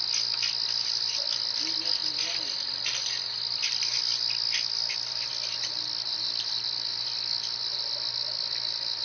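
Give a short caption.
Night chorus of crickets: a steady high-pitched trill.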